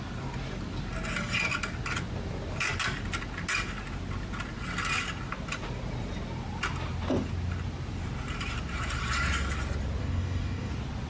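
Metal engine-oil dipstick being slid in and out of its tube on a Nissan SR20DET, giving a scatter of light metallic clinks and scrapes, with a sharper click about seven seconds in. The oil level is being checked after an oil change.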